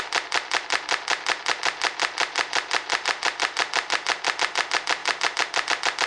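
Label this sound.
clicks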